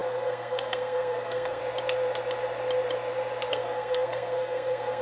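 Huanyang VFD keypad buttons clicking as they are pressed repeatedly to scroll through parameters, roughly one or two presses a second at an uneven pace. A steady hum at a constant pitch runs underneath throughout.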